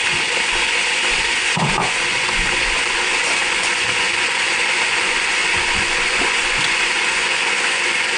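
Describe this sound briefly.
Electric kettle heating water.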